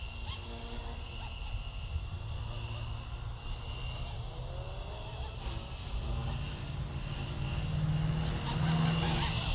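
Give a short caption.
Blade 230S V2 electric RC helicopter flying at a distance: a faint motor and rotor whine over steady wind rumble on the microphone.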